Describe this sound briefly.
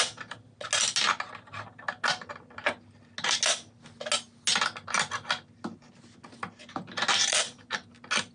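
Metal spanners clinking and being set down on the router table.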